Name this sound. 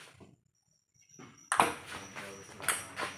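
table tennis ball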